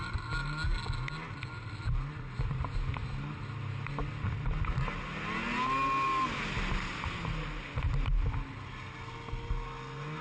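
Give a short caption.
Snowmobile engine running under throttle, its pitch rising and falling again and again as the sled speeds up and slows over the snow.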